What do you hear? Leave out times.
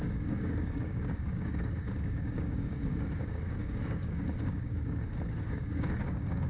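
Honda CB500X's parallel-twin engine running at a steady highway cruise, with heavy, even wind noise rushing over the microphone.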